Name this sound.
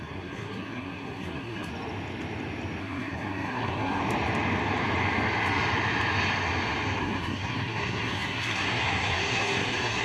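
jet airliner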